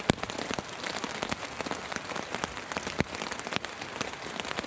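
Raindrops tapping irregularly on the tarp overhead, over a steady hiss of rain.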